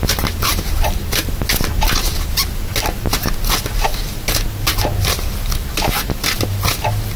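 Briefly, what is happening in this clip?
A deck of oracle cards being shuffled by hand: a long, uneven run of light clicks and flicks as the cards slide and tap against each other.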